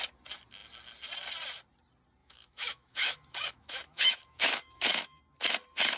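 Cordless impact wrench hammering on a puller's forcing screw in short trigger bursts, about ten of them in quick succession near the end after a longer run earlier, driving the puller to work the ABS tone ring off a truck's rear hub.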